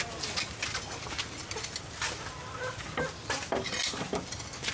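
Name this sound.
sizzling food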